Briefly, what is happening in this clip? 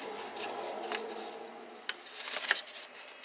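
Paper cut-outs rustling and crinkling as they are slid and pressed over a paper drawing, with many short crackles.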